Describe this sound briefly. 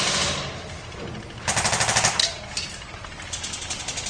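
Airsoft guns firing rapid full-auto bursts.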